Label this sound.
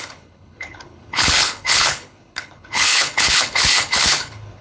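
impact wrench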